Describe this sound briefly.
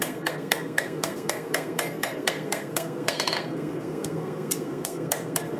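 Hand hammer forging a red-hot 5160 steel knife blade on an anvil.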